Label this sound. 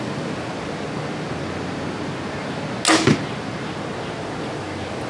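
compound bow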